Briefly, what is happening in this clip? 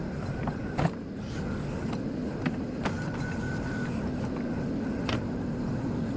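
JCB 4CX backhoe loader's diesel engine running steadily under load while the backhoe arm digs and dumps soil, with scattered short knocks and clanks from the bucket and arm.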